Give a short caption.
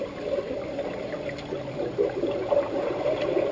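Swimming-pool water heard from underwater: a muffled, steady crackling wash with bubbling and small clicks from swimmers in fins kicking and churning the water near the surface.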